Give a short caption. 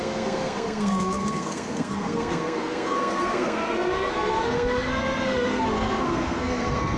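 Cat 926M wheel loader's diesel engine running and revving up and down as it works the snow plow.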